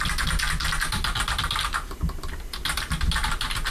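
Computer keyboard being typed on in quick runs of keystrokes, entering digits into a number field, with a brief pause about two seconds in before the typing resumes.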